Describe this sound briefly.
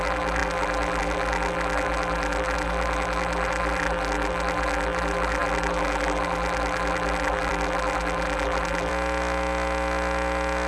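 Steady electrical hum made of several constant tones with a faint hiss above, unchanging throughout.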